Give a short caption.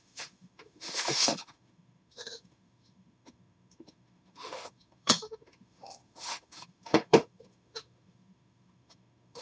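Handling noise: irregular clicks, taps and short scraping rustles as cards, a plastic one-touch holder and a cardboard pack box are picked up, moved and set down on a table.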